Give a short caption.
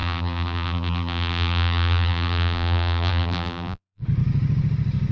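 Vehicle engine running steadily.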